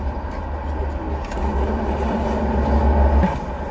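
A low rumble that swells in the second half and cuts off abruptly about three and a half seconds in, over a faint steady hum.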